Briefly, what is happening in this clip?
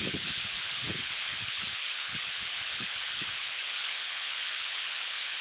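A massive flock of common grackles calling all at once, thousands of overlapping chattering calls that merge into a dense, steady, hiss-like din.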